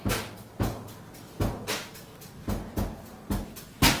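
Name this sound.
footsteps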